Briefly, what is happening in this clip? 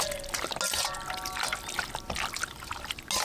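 Pork pieces being stirred through a wet marinade in a metal bowl: sloppy squelching and dripping, with a metal spoon knocking and scraping against the bowl. The bowl rings briefly in two clusters.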